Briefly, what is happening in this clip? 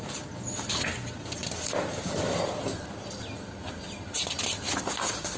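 Pages of a paperback school textbook being turned by hand: paper rustling with a few short sharp snaps.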